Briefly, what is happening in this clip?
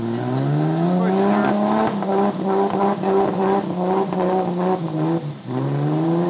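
Jeep Cherokee XJ's engine revving hard and held high under load as it tries to dig out of a deep mud-and-water pit.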